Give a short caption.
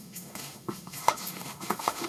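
Cattle moving about in a stall.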